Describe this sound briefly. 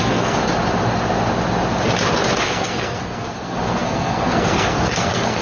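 Interior of a Scania K310UB city bus on the move: the rear-mounted five-cylinder diesel runs steadily under the road and tyre noise, its note shifting as the bus speeds up and eases off.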